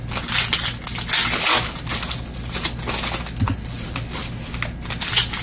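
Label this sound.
foil wrapper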